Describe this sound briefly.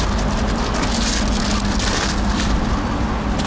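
Steady low outdoor rumble with a faint constant hum, broken by a few short scuffs and crunches of footsteps on gravel.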